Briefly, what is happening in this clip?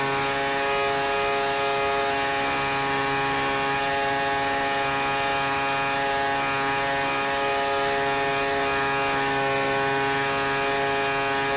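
Curtis Dyna-Fog Mini-Lite ULV cold fogger running steadily at full output, spraying a fine mist.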